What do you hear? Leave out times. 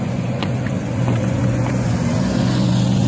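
A car engine running.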